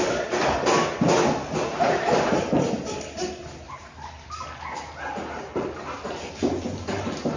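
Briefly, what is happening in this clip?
A litter of 3.5-week-old puppies lapping and slurping mush from feeding pans, with small whimpers and yips among them.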